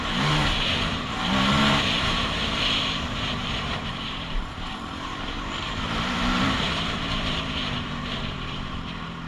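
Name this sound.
dirt bike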